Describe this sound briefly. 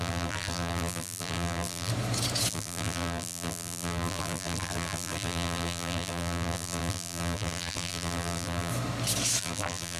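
Sheets of scrapbook paper being handled: irregular rustling, sliding and light scraping with scattered clicks, over a steady low hum.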